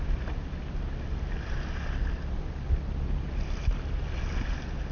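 Kayak on open water: steady low wind rumble on the microphone with faint water noise around the hull, and two soft thumps about three and four seconds in.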